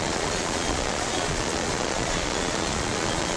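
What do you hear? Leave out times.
Rushing whitewater of a mountain river over boulders, a loud, steady roar heard from a suspension footbridge above it.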